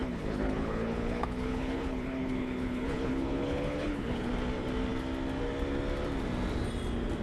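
KTM RC 200's single-cylinder four-stroke engine pulling under acceleration. The engine note climbs and then drops back four times as the rider shifts up through the gears, over steady wind and road rumble.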